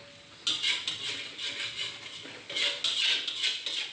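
Hot wok suddenly starts sizzling loudly about half a second in, as oil is added for frying rice, with a metal spatula scraping and clattering against the wok.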